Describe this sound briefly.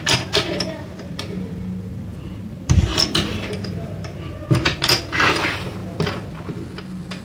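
Small plastic toy forks clicking and clattering as they are set down on a tabletop, in scattered clusters of light taps with pauses between.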